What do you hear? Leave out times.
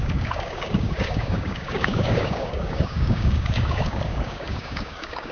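Kayak paddling through river riffles: rushing, splashing water and the dip of paddle strokes, under heavy wind rumble on the microphone.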